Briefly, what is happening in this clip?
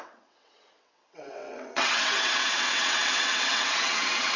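Electric food processor chopping chunks of pork belly and ham.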